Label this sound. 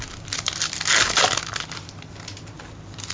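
card pack wrapper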